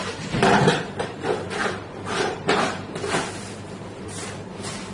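A plastic whey-protein tub and its lid being handled on a table: a knock about half a second in, then a run of short scrapes and rubs, and two light hissing scrapes near the end as the lid is put back on the tub.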